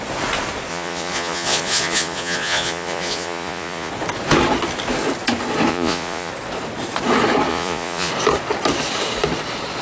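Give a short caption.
Sharp knocks and clicks as eggs, a wooden spoon and a cup are handled on a wooden table, over a steady hiss.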